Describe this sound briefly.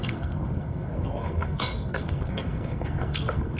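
A person chewing Cajun french fries with the mouth closed: faint, soft mouth clicks and smacks.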